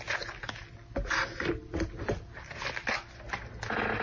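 Tarot cards being shuffled by hand: quiet, irregular clicks and rustles as the cards slide and snap against each other.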